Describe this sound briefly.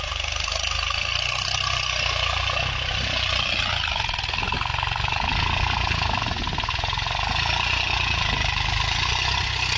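Mahindra Yuvo Tech Plus 415 DI tractor's diesel engine running steadily as it pulls a tillage implement through the field.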